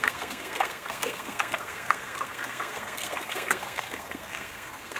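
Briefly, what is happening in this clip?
Continuous rushing, splashing water noise with many small sharp splashes and clicks, swelling and easing a few times.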